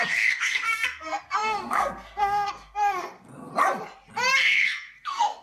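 A baby laughing in repeated bursts while small dogs bark.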